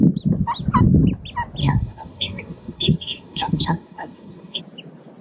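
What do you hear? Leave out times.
Newly hatched mallard ducklings peeping in quick runs of short, high notes.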